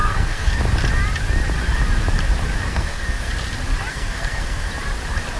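Low wind rumble and water swishing past a small sailing catamaran's hull as it moves, with faint high wavering squeaks throughout.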